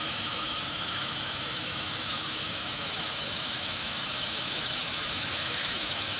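Steady hiss of steam from BR Standard Class 9F steam locomotive No. 92240 standing in steam as it turns on a turntable, with a brief high squeak near the end.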